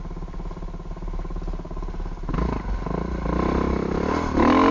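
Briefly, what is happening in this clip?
KTM off-road motorcycle engine running at low revs along a rough dirt track.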